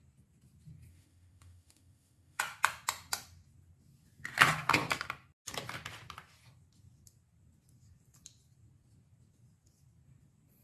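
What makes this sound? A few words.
velcro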